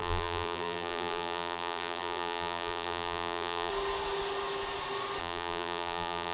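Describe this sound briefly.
Hydraulic pump of a radio-controlled Liebherr 956 model crawler excavator running with a steady electric whine and a constant hum.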